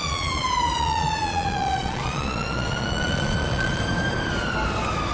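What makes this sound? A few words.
siren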